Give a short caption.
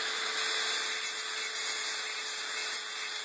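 Small rotary engraver spinning a thin cutting disc through the metal housing of a tablet's charging socket, a continuous high grinding whine whose level shifts a little as the disc bites. It is cutting the socket's shell off so that the plastic part with the contacts can be desoldered separately.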